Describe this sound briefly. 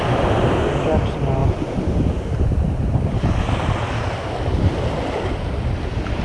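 Small surf breaking and washing up a sandy beach, swelling and fading with each wave, under heavy wind buffeting on the microphone.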